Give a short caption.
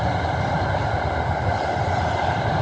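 Metre-gauge intercity passenger train running away on the rails, a steady running noise of wheels and coaches with no distinct knocks or horn.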